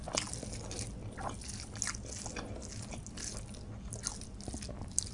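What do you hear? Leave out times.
Someone biting and chewing crunchy food.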